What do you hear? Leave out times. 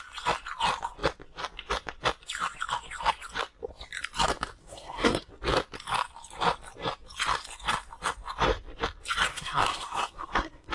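Close-miked crunching and chewing of coloured ice sticks: a fast, unbroken run of sharp cracks as pieces are bitten off and ground between the teeth.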